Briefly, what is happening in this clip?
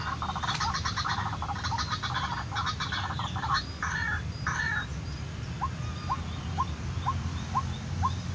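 White-breasted waterhen (ruak-ruak) calling.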